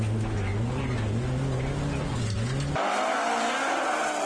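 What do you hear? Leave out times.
Folk-race car engine heard from inside the cabin, driven hard on track, its pitch climbing and dropping through the gears.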